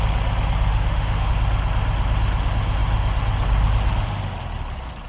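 1955 Allis-Chalmers WD45 tractor engine running steadily with a low, even pulse as the tractor drives slowly. The sound fades away over the last second or so.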